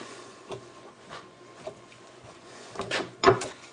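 Hollow gasket punch worked in a hand arbor press and lifted off foam rubber: a few soft knocks and rubs, then two louder clunks a little after three seconds in.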